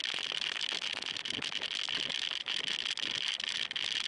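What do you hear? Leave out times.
Mountain bike riding over a rough dirt-and-stone trail: constant irregular rattling and clatter from the bike and its mounted camera, under a steady high hiss.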